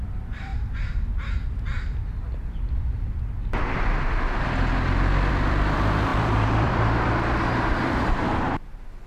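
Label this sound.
outdoor ambience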